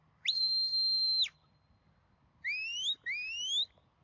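Handler's whistle commands to a working sheepdog: one long, steady, high whistle held for about a second, then two quick rising whistles close together near the end.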